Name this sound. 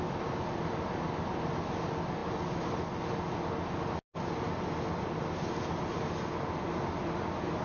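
engine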